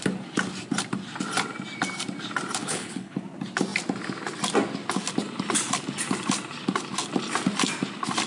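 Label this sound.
automaton mechanism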